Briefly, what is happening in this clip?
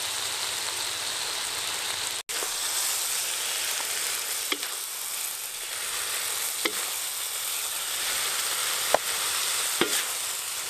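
Pork large intestines with green peppers sizzling loudly as they stir-fry in a large wok, a steady hiss.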